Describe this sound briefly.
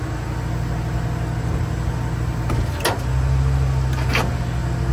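The hydraulic system of a Dynamic self-loader wheel-lift on a tow truck runs with a steady hum that changes level and pitch a few times. About six sharp clicks and clunks come through it.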